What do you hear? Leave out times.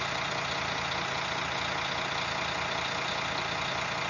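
Diesel multiple-unit railcar engines idling steadily, a constant low hum with no change in pitch or level.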